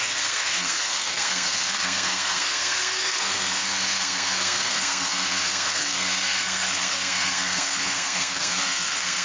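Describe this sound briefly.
A 7-inch angle grinder with a sanding disc on a backing pad running steadily against the hardened steel face of an anvil, a continuous high-pitched grinding that takes metal off to flatten the sagging face.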